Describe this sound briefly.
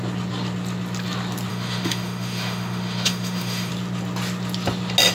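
Scattered clinks and knocks of dishes on a table as food is picked up by hand from a plate and a glass bowl, about eight in all.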